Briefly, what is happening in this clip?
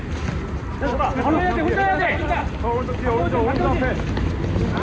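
Futsal players' voices calling out over a steady low background rumble.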